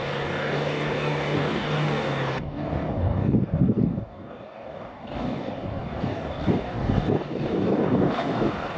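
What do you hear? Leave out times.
Access tractor ATV's engine running under riding, with a steady engine note.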